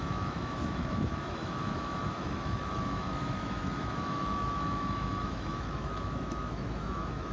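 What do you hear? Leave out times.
Class 755 passenger train standing at the platform, running steadily: a continuous hum with a steady high whine over it from the train's equipment.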